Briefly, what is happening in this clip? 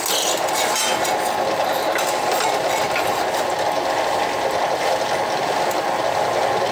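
Bench drill press motor running steadily while its bit drills holes through a thin metal plate, with a few sharp metallic clicks and scrapes as the bit bites.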